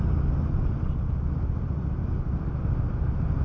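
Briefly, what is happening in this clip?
Honda 650 motorcycle engine running steadily at cruising speed, heard from the bike itself with an even rush of wind and road noise.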